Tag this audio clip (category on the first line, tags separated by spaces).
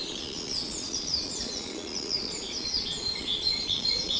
Soundscapes > Nature
alice-holt-forest artistic-intervention data-to-sound field-recording modified-soundscape nature phenological-recording raspberry-pi sound-installation soundscape weather-data